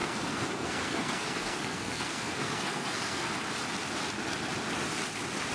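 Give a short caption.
Deildartunguhver boiling hot spring: scalding water gushing and splashing out of the rock in a steady rushing noise. Its loudness drops and returns abruptly a few times.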